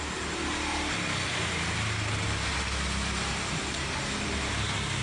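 A low rumble with a hiss over it, swelling to its loudest about two seconds in and then easing off.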